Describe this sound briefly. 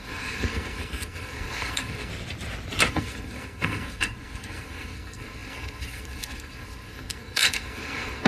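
Screws being backed out of a microwave's control circuit board with a screwdriver: small metallic clicks, taps and clatters at irregular intervals as the tool works and the loose screws are set down on the metal casing.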